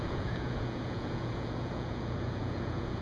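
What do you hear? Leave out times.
Steady wash of wind and breaking surf mixed with the low, steady hum of an air-conditioner compressor unit.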